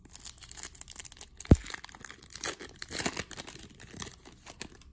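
Foil wrapper of a hockey card pack being torn open and crinkled by hand, with one sharp knock a little under two seconds in.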